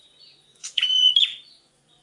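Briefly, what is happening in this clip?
Prinia (prenjak) calling loudly.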